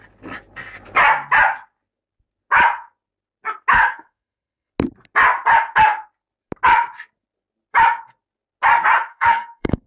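Bichon Frise barking in play, about a dozen short, loud barks, many coming in pairs or quick runs.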